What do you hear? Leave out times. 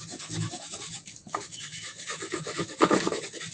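Crayon scratching on drawing paper in quick back-and-forth colouring strokes, with a few louder swishes of the paper.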